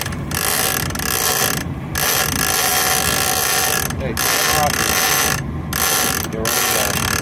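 Big-game conventional reel's drag screaming as a hooked bluefin tuna strips line off. It comes in surges of a second or two with brief stops between.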